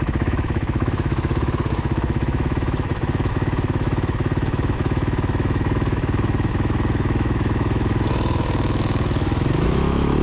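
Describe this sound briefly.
Off-road motorcycle engine running and revving up and down, its pitch rising and falling repeatedly, with steadier stretches between.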